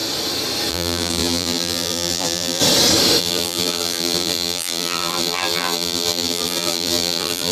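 Chicken and spice masala sizzling in a hot pan on a gas stove. The sizzle grows louder about half a second in as a little water is poured onto the frying masala, and a ladle stirs the pan.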